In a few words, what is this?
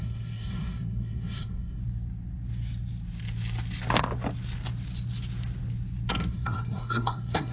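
hand tools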